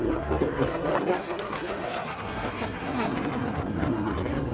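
Military jet flying a display pass, its engine noise a loud, steady rush with rapid crackling through most of it.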